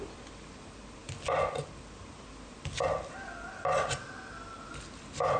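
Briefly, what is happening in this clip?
Large kitchen knife cutting through Korean sundae (sausage) and knocking on a wooden cutting board.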